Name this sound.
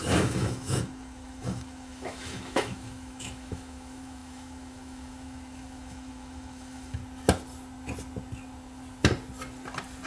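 tools and parts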